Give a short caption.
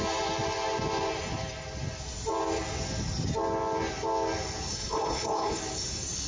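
CSX freight locomotive's multi-chime air horn sounding a horn show.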